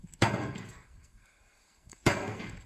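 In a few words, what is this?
cleaver chop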